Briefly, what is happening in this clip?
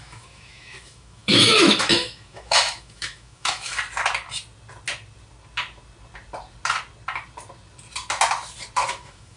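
Spoon stirring thick zucchini fritter batter in a large bowl: quick repeated clicks and scrapes of the spoon against the bowl.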